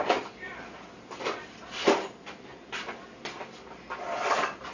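Scattered light knocks, clicks and rustles of a phone camera being handled and re-angled, the sharpest knock about two seconds in.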